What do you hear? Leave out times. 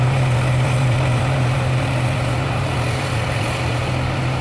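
Gleaner R40 combine harvester running while harvesting barley: a loud, steady machine drone with a strong low hum.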